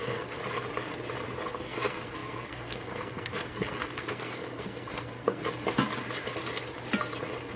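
Wooden spatula stirring and scraping thick, bubbling pachadi in a stainless steel Instant Pot inner pot, with many small scattered ticks and soft pops; the paste is starting to stick to the bottom. A low steady hum runs underneath.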